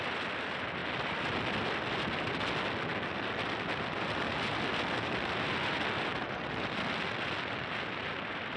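Steady, loud wind rush over the microphone of a moving motorcycle.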